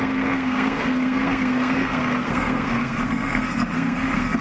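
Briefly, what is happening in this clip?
Formula Offroad buggy's engine running hard at a steady high pitch, heard from a camera inside the cockpit.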